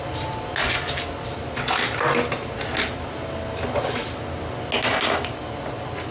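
Clicks and clatter of small hard makeup containers and tools being picked up and set down on a bathroom counter, in several short bursts, the loudest about three-quarters of the way through.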